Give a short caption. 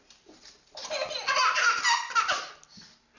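Laughter in short bursts.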